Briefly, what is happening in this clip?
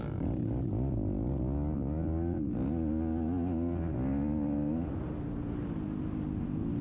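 Piranha P190 pit bike engine being ridden hard, its pitch repeatedly climbing and dropping with throttle and gear changes.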